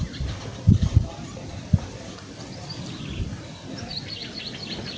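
A bird chirping in a quick run of high chirps near the end, over steady outdoor background noise, with a few soft low thumps earlier on.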